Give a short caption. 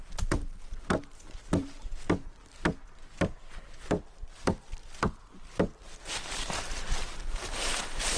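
Wood being chopped by hand.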